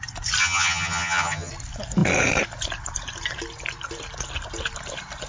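Brittany dog lapping water from a small metal cup, a quick run of small wet laps. A short loud rush of noise cuts in about two seconds in.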